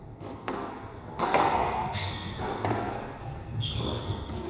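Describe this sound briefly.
Squash rally: the ball is struck by rackets and slaps off the court walls in a run of sharp knocks, with short squeaks of shoes on the wooden floor between them.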